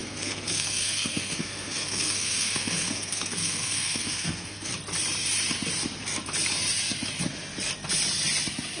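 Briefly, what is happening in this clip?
Air-blow-fed automatic screwdriver machine at work. Repeated bursts of compressed-air hiss as screws are blown to the driver, over a steady machine hum.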